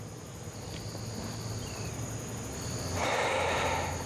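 Crickets chirring steadily at night over a low hum. About three seconds in comes a man's heavy breath lasting about a second, the loudest sound.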